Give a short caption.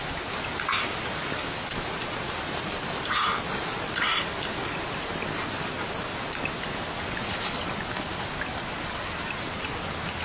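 Insects keep up one steady, high-pitched drone, with a few short clicks and chewing and smacking sounds from someone eating.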